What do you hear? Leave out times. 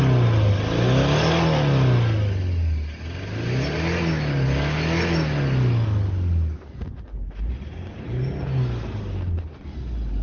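Toyota 2AD-FTV 2.2-litre four-cylinder turbodiesel engine being blipped.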